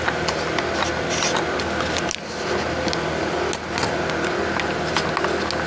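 Steady fan-like room hum with scattered light clicks and two sharper knocks, about two and three and a half seconds in, from the camera being handled and moved.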